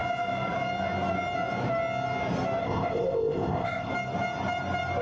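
A loud, steady horn-like tone held without a break, over a noisy background with a couple of short falling cries.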